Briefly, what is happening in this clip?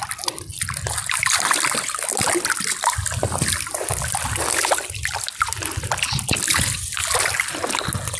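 Water dripping and splashing as a fishing net is hauled in by hand over the side of a small boat, with a netted fish thrashing at the surface.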